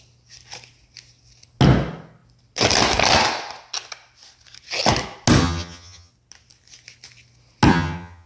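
Tarot cards being shuffled and handled: four short rustling swishes with light taps between them, the longest about two and a half seconds in.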